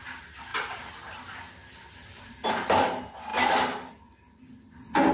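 Steel dishes and utensils clattering in a stainless steel sink as they are washed by hand, with loud clatters about two and a half seconds in and again near the end.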